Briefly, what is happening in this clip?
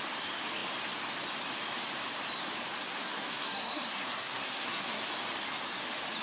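Small stream rushing and splashing over a fallen log, a steady rush of running water. Faint short bird chirps come now and then over it.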